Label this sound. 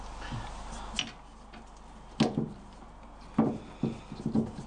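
bolt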